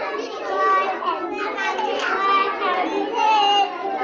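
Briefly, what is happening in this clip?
Many young children talking and calling out over one another, a continuous babble of kids' voices with no single speaker standing out.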